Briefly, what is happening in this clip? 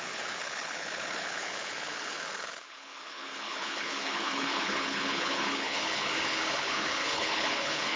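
Fiber laser engraving the steel of a Glock 19 slide: a steady, rapid crackling buzz as the pulsed beam marks the metal.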